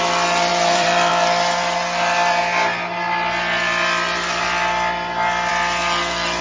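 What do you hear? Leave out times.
Woodworking jointer-planer running with a wooden beam being fed across its spinning cutterhead.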